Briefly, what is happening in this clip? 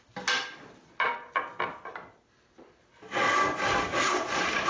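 Hand rip saw ripping a walnut board clamped upright in a bench vise.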